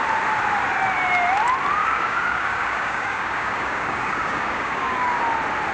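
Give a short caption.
Emergency-vehicle siren wailing.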